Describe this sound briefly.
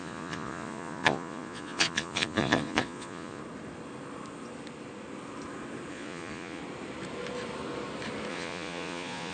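Steady outdoor background noise.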